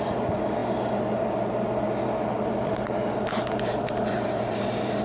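Steady low electrical hum from the powered bench test equipment, with a few light clicks and rustles of handling around the middle.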